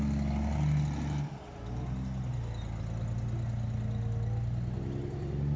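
Heavy truck's diesel engine running at low revs as it pulls a double curtain-side trailer through a tight turn: a steady low drone that dips briefly about one and a half seconds in and climbs again near the end.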